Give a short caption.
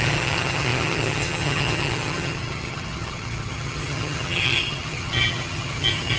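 A diesel lorry's engine running as it passes close by.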